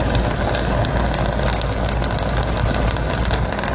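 Pot of collard greens cooking on a stovetop burner: steady sizzling and crackling with many small pops, over a steady low hum.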